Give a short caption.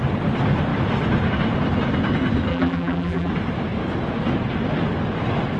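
Freight train wagons rolling past: a steady rumble of steel wheels on rail, with clicks as the wheels cross the rail joints.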